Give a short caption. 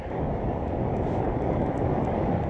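Airflow rushing over the microphone of a camera on a tandem paraglider in flight.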